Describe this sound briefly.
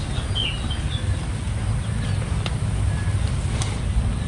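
Outdoor ambience.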